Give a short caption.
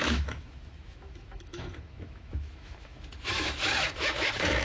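Cordless Makita impact driver driving screws through a steel lathe faceplate into a cherry wood blank.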